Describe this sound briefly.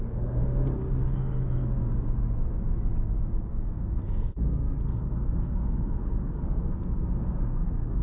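Cabin sound of the 2022 Alfa Romeo Giulia Veloce's 2.0-litre turbocharged four-cylinder on the move: a steady low engine and road rumble.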